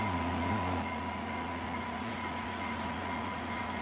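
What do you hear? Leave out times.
VIA Rail GE P42DC diesel locomotive running with a steady low hum and a steady whine.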